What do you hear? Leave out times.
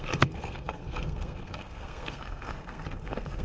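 Gravel bike tyres rolling over a loose gravel road, with a steady crackle of small stones under the wheels.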